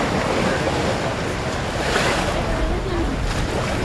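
Choppy sea water rushing and splashing past schooners under sail, with wind rumbling on the microphone and faint voices.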